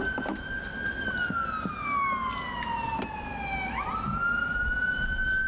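Ambulance siren in a slow wail. The pitch holds high, glides slowly down over nearly three seconds, then sweeps quickly back up about three and a half seconds in and holds high again, over a low traffic rumble.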